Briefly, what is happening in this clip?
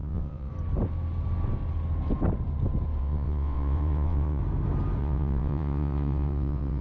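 Semi tractor's diesel engine running as the truck pulls up alongside and stops.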